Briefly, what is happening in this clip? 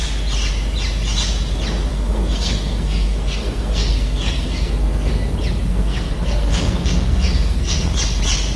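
Newly hatched peregrine falcon chicks cheeping.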